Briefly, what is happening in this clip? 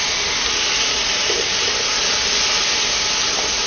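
Raw diced potatoes sizzling steadily in hot oil in a nonstick frying pan, with a few light knocks and scrapes of a wooden spoon stirring them.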